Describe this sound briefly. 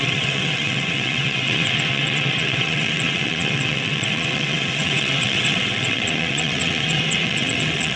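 Steady engine drone with a low hum, slowly growing louder.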